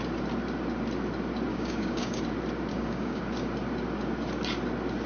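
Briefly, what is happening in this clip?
Light kitchen handling sounds: faint clicks and crinkles as marinade is poured from a glass measuring cup over fish in a tinfoil bowl, over a steady low hum.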